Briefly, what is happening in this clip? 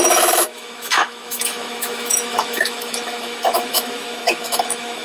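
Brake pads and metal hardware being handled and fitted into a Brembo brake caliper.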